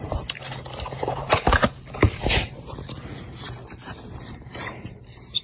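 Clear plastic deli cup being handled and its lid pried off: a sharp plastic crack about one and a half seconds in, followed by a few smaller clicks and rustling.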